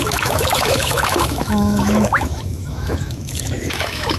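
A large hooked fish thrashing and splashing at the water's surface as it is hauled toward the bank on a hand line, with water sloshing. The splashing is busiest in the first two seconds and grows quieter after that.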